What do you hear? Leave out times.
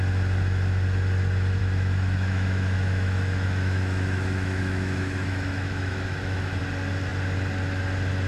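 Super Decathlon's four-cylinder Lycoming engine and propeller droning steadily in flight, heard inside the cockpit.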